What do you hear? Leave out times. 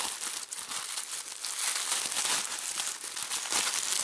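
Plastic bubble wrap crinkling and crackling continuously in a dense run of small crackles as hands pull it apart and cut it open with scissors.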